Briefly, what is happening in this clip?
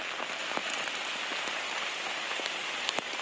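Heavy downpour, with drops striking the camera close up as many sharp ticks over a steady hiss.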